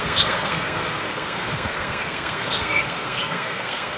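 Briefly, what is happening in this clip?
Water of a small creek rushing steadily down a low step in a concrete channel, an even splashing noise.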